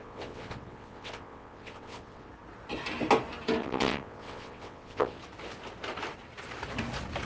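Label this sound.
bee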